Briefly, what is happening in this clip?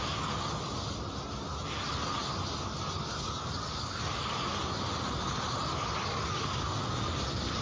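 Propane weed-burner torch running with a steady hiss as its flame is swept over wooden boards.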